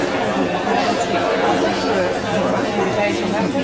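Many audience members chattering among themselves in a theatre hall, voices overlapping with no single speaker clear. A short sharp knock sounds right at the start.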